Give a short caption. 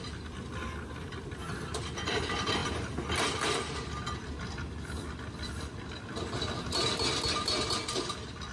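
An excavator-mounted hydraulic breaker hammers rock in short bursts of rapid blows over the steady running of a SANY excavator's diesel engine. A concrete mixer drum turns with a mechanical rattle.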